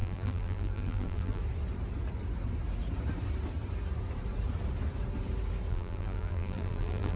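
Off-road vehicle driving on a rough dirt road, heard from inside the cabin: a loud, steady low rumble of engine and tyres.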